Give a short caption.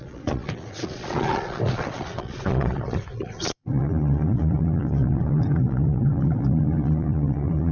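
Car engine and road noise heard inside a moving car's cabin.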